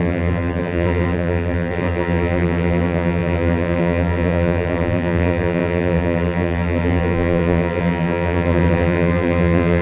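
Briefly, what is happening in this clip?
Quad bike engine running steadily while riding along a road.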